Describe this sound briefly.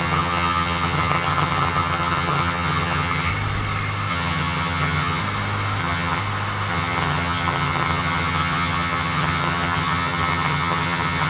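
Single-engine light aircraft's engine and propeller droning steadily, heard inside the cabin, with a strong low hum.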